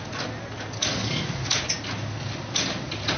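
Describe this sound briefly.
Hand pliers snipping and bending the steel wire ends along the edge of a wire mesh.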